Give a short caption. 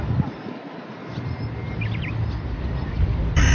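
A crow cawing.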